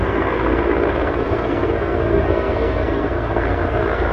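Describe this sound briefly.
Aircraft engines running at an airfield: a steady rushing noise with a held whine.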